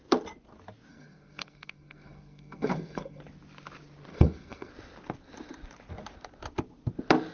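Glass beer bottles clinking and knocking as they are handled and set into a camping fridge's wire basket, with the lid and its canvas cover being opened: scattered clinks and knocks, the loudest about half a second, two and a half, four and seven seconds in. A faint low hum runs under them.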